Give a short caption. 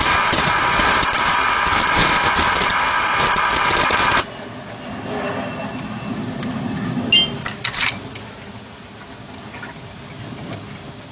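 Angle grinder with a grinding disc running against steel held in a bench vice.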